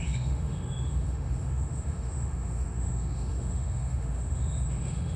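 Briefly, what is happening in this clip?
Daytime outdoor ambience: a steady high insect drone with scattered short bird chirps over a low, steady rumble.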